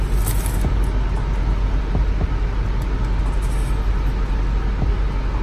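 Steady low rumble inside a car cabin with the engine running.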